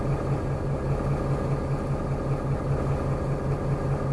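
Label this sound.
bus engine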